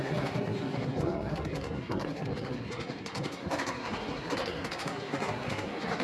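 Miniature park train rolling along its narrow track, heard from one of its open passenger cars: a steady rumble, with a run of sharp clicks starting about halfway through.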